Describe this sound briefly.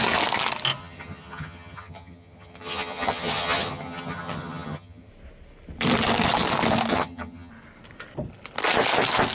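A car tyre rolling over and crushing a series of foods and snacks, heard as several separate bursts of crunching and cracking.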